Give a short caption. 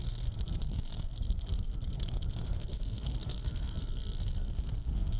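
Steady wind and road rumble from a maxi-scooter riding at speed, picked up by a microphone covered with tape, which muffles it and adds a constant strange clicking.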